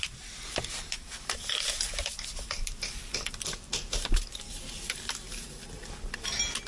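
Irregular clicks and crinkles of a plastic drinks bottle being handled and drunk from, in a gloved hand.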